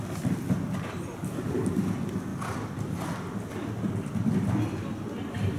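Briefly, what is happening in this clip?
Hoofbeats of a show jumper cantering on the sand footing of an indoor arena, a run of soft, irregular thuds.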